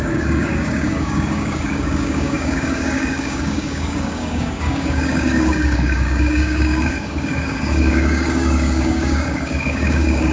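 Åkerman EW230B wheeled excavator's diesel engine running under working load, its note rising and falling a few times.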